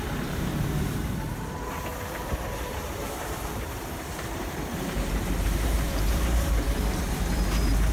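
Off-road vehicle engine running steadily, with a deep low rumble growing louder from about halfway through.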